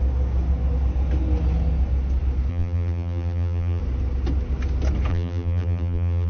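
Steady low rumble of a moving vehicle, engine and road noise heard from inside, with a few faint clicks.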